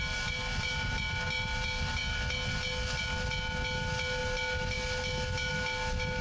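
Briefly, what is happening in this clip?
Canadian National 2-8-2 steam locomotive No. 3254, standing, letting off steam in a loud steady hiss, with several held tones ringing through it.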